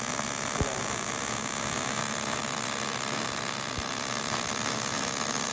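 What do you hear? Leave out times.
Automatic bore welder running a MIG weld around the inside of a worn excavator pivot bore, building it up for line boring.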